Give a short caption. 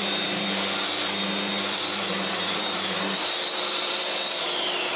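Festool RO-125 Rotex sander running in rotary disc mode with the hard pad and 120-grit paper, sanding rough purpleheart, with a steady high whine.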